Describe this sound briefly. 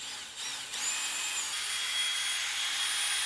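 Cordless drill/driver running on a motorcycle's crankcase bolts.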